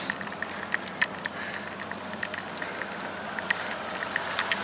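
Bicycle in motion: steady wind and road noise with scattered sharp, irregular ticks and clicks.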